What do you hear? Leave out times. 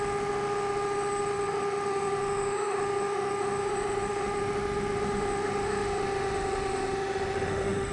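FPV multirotor drone's electric motors and propellers whining steadily at a constant pitch over a rushing hiss of air.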